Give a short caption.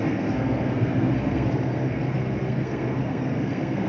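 Steady road noise inside a moving car's cabin, a tyre and engine drone at highway speed.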